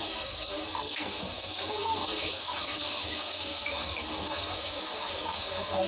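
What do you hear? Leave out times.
Kitchen faucet running steadily into a sink as a raw chicken is rinsed under the stream by hand, with water splashing off the meat and a few brief sharper splashes.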